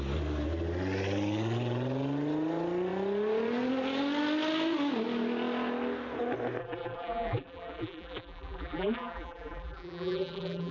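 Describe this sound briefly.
Heavily modified 1000-plus-horsepower Nissan GT-R R35's twin-turbo V6 accelerating hard and loud.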